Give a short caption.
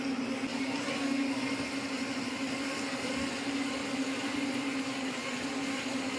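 Commercial countertop blenders running steadily at high speed, blending fruit juice, with an even motor hum that does not change.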